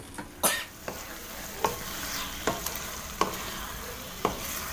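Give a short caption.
Stir-frying chopped eggplant in chili paste in a stainless steel wok: a spatula scrapes and knocks against the pan at irregular intervals over the sizzle of the frying.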